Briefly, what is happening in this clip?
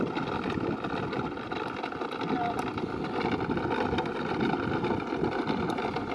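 Plastic wheels of a toddler's ride-on toy fire truck rolling over asphalt as it is towed by a string: a steady, continuous rumble.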